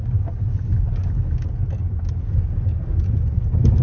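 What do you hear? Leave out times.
Car driving over a rough dirt track: a steady low rumble of engine and tyres, with frequent knocks and rattles from the bumps.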